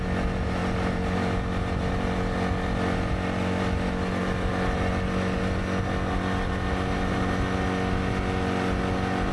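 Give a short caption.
ATV engine running steadily under way.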